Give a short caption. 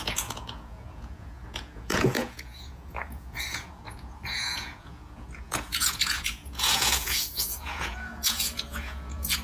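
Biting and chewing a thick moulded disc of brown flavoured ice: irregular sharp crunches and cracks between quieter chewing.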